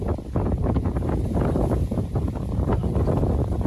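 Wind buffeting the phone's microphone: a loud, low rumble that keeps rising and falling in gusts.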